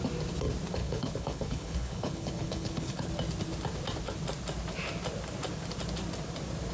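Homemade slime being kneaded and squeezed by hand, giving a run of small, irregular clicks and pops.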